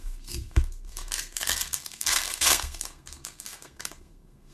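Foil trading-card pack being torn open, its wrapper crinkling as the cards are pulled out. There is a soft knock under a second in, and the crinkling is loudest in the middle before dying away near the end.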